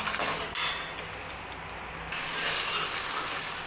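Steel ladle stirring and scraping a thick onion-tomato masala frying in ghee in a metal kadhai, with a sharp clink of the ladle against the pan under a second in, then quieter stirring. A faint low hum runs underneath.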